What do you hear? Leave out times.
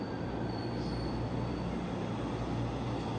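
Taiwan Railway EMU500 electric multiple unit pulling in alongside a station platform, with a continuous rolling rumble. High-pitched wheel and brake squeals come and go over it.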